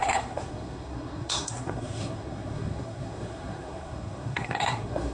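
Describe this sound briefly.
Glass cupping cups clinking as they are handled and set on the skin for fire cupping.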